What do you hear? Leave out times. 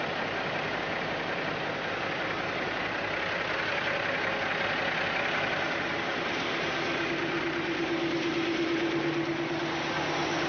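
Diesel semi-truck engines idling, a steady drone with a constant hum.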